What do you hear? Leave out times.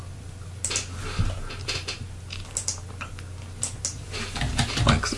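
A few scattered clicks of a computer keyboard and mouse as a number is typed into a field, over a low steady hum.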